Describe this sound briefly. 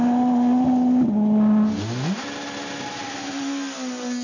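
Škoda Fabia S2000 rally car's naturally aspirated 2.0-litre four-cylinder engine at full throttle on several passes in a row: the note climbs through the gears and drops on lifts and downshifts, with tyre noise mixed in.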